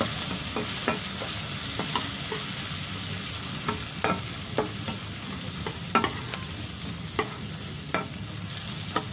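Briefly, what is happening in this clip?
Sliced onion, garlic and shallots sizzling in hot oil in a wok, with a steady hiss, while a metal spatula stirs them, scraping and clicking irregularly against the pan. The aromatics are being sautéed until wilted and fragrant.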